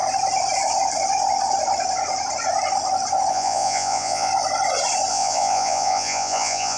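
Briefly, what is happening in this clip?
Tractor-powered paddy thresher running steadily under load as rice straw is threshed, a constant mechanical rattle and hum.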